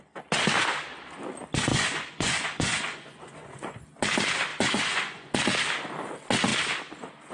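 Daniel Defense MK18, a short-barreled 5.56 AR-15 carbine, fired in single shots on a timed stage. About nine loud shots come at uneven spacing, some close pairs half a second apart and others a second or more apart, each with a long echoing tail.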